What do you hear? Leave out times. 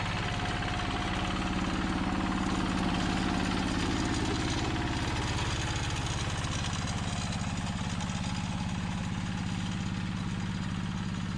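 Yanmar two-wheel hand tractor's single-cylinder diesel engine running steadily under load while ploughing a flooded rice paddy.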